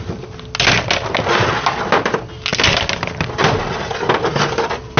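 Hard clam shells clattering and knocking against each other in an orange plastic mesh bag, in a few bursts of rapid sharp clicks and crunching.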